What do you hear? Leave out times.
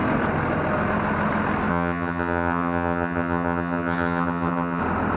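John Deere tractor's diesel engine running steadily, with a few sharp clicks and knocks over it.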